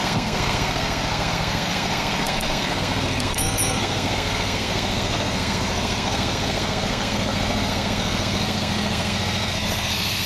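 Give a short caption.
Horizontal band sawmill running steadily, its blade sawing lengthwise through a kenanga log.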